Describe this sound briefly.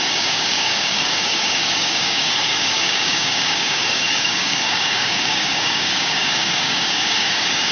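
Large vertical log band saw running steadily: a loud, even mechanical rush with a steady high whine over it.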